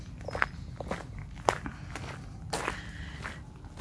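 Footsteps of a person walking at an easy pace on a gravel path, about two steps a second, over a steady low rumble.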